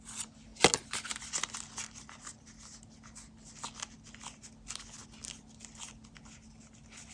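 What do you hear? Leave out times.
Trading cards being handled: faint, scattered rustling and small clicks.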